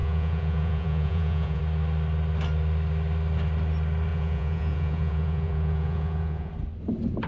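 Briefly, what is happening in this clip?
Bobcat 773 skid steer loader's engine running steadily.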